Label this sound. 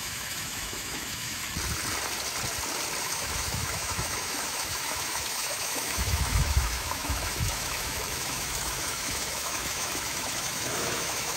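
running water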